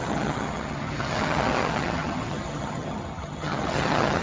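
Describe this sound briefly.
Small ocean waves breaking and washing up a sandy beach.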